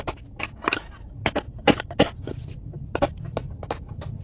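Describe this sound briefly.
Mallet striking a wood chisel as it cuts hollows into a driftwood slab.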